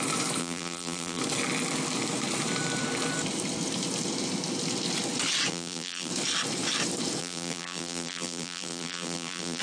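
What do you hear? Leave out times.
Food sizzling and frying in a hot pan on the stove.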